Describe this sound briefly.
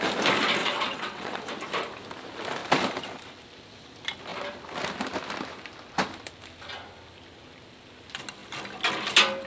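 Charcoal pouring from a paper bag into a steel mesh firebox basket, a dense rattling clatter of pieces tumbling onto the pile.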